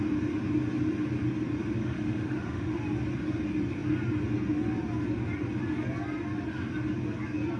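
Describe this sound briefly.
Steady, loud rumbling rush of fast-flowing floodwater, with people's voices faintly underneath.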